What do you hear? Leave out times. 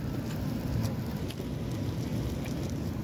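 Chicken sizzling on a hot flat stone over a wood fire: a steady hiss with scattered small pops.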